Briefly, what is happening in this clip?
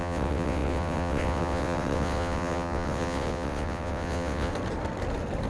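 Steady city street noise: a continuous low traffic rumble with no distinct events.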